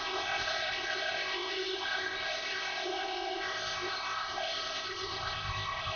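Truck horns sounding without a break, several held together at different pitches, over the low running of the lorries' diesel engines as they pass at walking pace.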